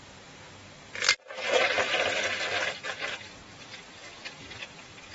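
A short tap about a second in, then clear soaking water pouring in a thin stream from a stainless steel pot into a plastic measuring jug. It is loudest for the first second or so and thins to a faint trickle. The water is being decanted off rice flour that has settled while soaking.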